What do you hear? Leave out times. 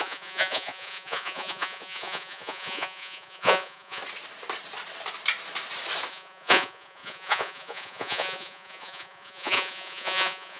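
Cardboard shipping box being unpacked: flaps and cardboard packing inserts rustle and scrape as they are pulled out and set down.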